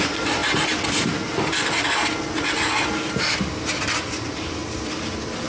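Pen scratching across paper in quick, irregular strokes, a contract being signed; the strokes thin out after about four seconds.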